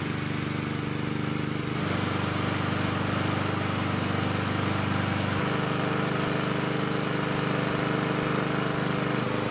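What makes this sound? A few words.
lawnmower engine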